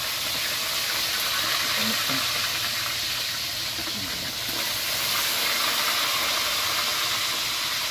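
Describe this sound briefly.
Whole tilapia frying in hot oil in a wok, a steady sizzle. A metal spatula now and then scrapes and taps against the pan as the fish are turned.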